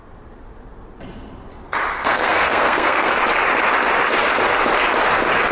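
After a quiet couple of seconds, an audience breaks into applause about two seconds in: dense, steady clapping that continues.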